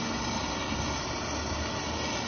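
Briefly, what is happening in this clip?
A hand-held propane torch burning with a steady hiss, played on the generator tube of a 1970s Coleman 425E camp stove, while the stove's diesel-fed burner flares with a ragged yellow flame. The generator is not getting hot enough to vaporise the diesel for a stable blue flame.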